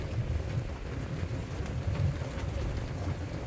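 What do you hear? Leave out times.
Open safari vehicle driving along a bumpy dirt jungle track: a low, uneven rumble of engine and wind noise, with occasional light rattles.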